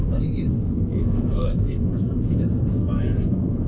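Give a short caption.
Steady engine and road drone inside the cabin of a moving Alfa Romeo 156, with a man's voice talking over it.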